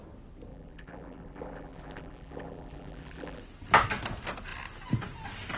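A room door opening with a sharp click and rattle about four seconds in, after a quiet stretch, followed by a few knocks and movement.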